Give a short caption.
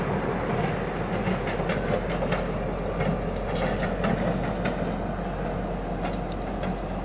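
EMD GP39-2 diesel locomotive's turbocharged twelve-cylinder engine running as it rolls past.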